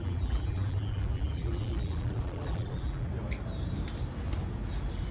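FV-E991 hydrogen fuel-cell test train running slowly under its own power: a steady low rumble under a constant high-pitched hiss, with two sharp clicks about three and a half seconds in.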